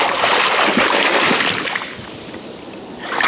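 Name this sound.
kayak paddle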